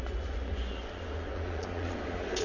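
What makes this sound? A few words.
laptop case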